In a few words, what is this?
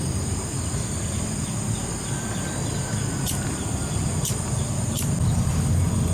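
rooster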